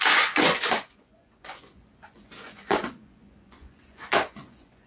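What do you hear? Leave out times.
Long latex modelling balloons being twisted and handled into a balloon rifle.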